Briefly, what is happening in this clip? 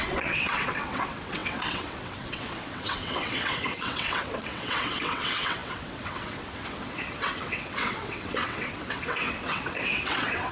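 A person chewing a mouthful of steamed bun with the mouth closed: faint, irregular clicks and smacks picked up close on a clip-on microphone.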